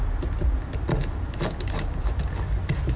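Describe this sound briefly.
Scattered small metallic clicks and taps of a screwdriver working the four screws that fasten a part onto a Bing carburettor.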